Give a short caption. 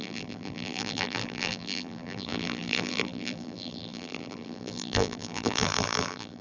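Paring knife cutting a stone fruit and strawberries on a plastic cutting board.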